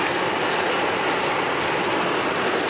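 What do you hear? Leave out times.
Steady road and engine noise inside a car's cabin while driving at highway speed.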